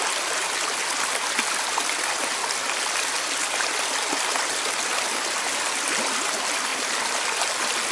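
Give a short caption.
Steady flowing water, an even rushing without breaks or changes.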